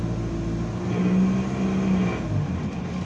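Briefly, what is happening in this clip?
A single-deck bus's diesel engine heard from inside the saloon. It idles steadily.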